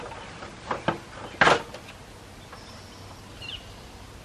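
A few light knocks and a short scrape as a white plastic Norcold refrigerator vent panel is handled and offered up to its opening in a camper wall, the loudest scrape coming a little under two seconds in.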